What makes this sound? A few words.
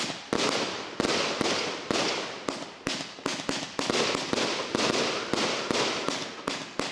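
fireworks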